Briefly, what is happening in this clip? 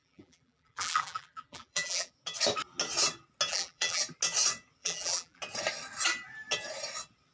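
A metal spoon scraping and clinking against an aluminium pan of fish curry as the pieces are stirred and moved about.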